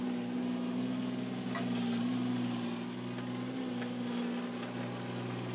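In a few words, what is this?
mini excavator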